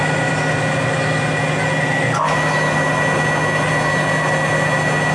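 Stepper motors of a home-built CNC router driving its ball-screw axes, giving a steady hum and whine made of several held tones as the gantry traverses. A brief falling chirp about two seconds in.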